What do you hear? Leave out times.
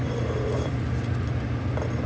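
Pieces of corn on the cob dropped by hand from a plate into a stainless steel pot of water, with a few sharp clinks of plate and pot.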